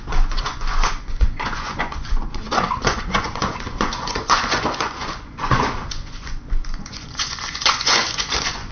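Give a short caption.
Hobby box and foil card packs of 2021-22 Upper Deck Series 1 hockey being opened: irregular crinkling and rustling of wrappers and paper.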